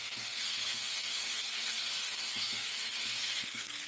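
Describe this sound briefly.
Oil sizzling steadily around pieces frying in turmeric-yellow oil in an aluminium kadai, a continuous high hiss.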